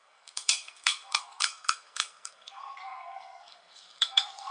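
Crisp, hollow puri shells of panipuri crunching and cracking at close range. A quick run of about eight sharp cracks comes in the first two seconds, softer crunching follows, and two more sharp cracks come near the end.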